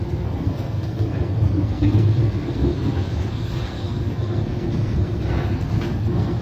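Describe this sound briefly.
Interior of a STIB TNG tram in motion: a steady low running rumble of wheels on rail with scattered clicks.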